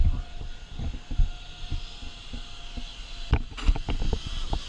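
Footsteps and the knocks of a handheld camera being carried while walking: a run of irregular low thumps, with two sharp clicks about three and a half seconds in.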